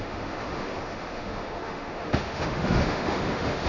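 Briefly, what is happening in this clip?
Fast, swollen Chenab River floodwater rushing past an undercut earth bank, with wind on the microphone.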